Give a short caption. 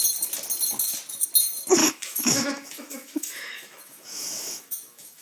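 Boxer dog playing roughly with a tough plush toy hippo: dog noises and scuffling.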